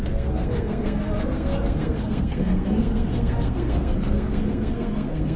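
Quick, even back-and-forth scrubbing on the upper of a white leather Adidas sneaker, done by hand during a sneaker cleaning.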